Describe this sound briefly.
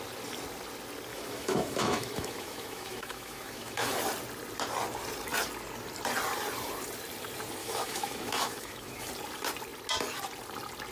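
Chicken mince frying in hot oily curry masala in a steel pot, with a steady sizzle throughout. It is stirred with a metal spoon that scrapes and knocks against the pot many times at irregular intervals.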